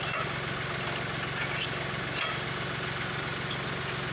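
John Deere 5075E tractor's diesel engine idling steadily, with two sharp metallic clicks, one about a third of a second in and one about halfway through.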